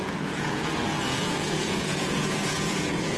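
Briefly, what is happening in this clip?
Several 1600cc banger race cars' engines revving hard at once as the pack races, the pitches rising and falling against each other.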